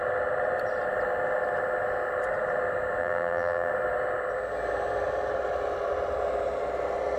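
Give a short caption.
Steady whine of a radio-controlled model excavator's hydraulic pump running as the boom lifts and swings a chained container.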